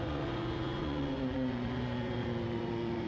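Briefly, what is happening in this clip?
Honda CB223S air-cooled single-cylinder four-stroke engine on the move. It runs evenly.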